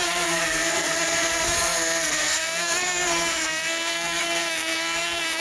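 Drone in flight: a steady buzzing whine of its propellers, several tones stacked together, the pitch wavering slightly now and then.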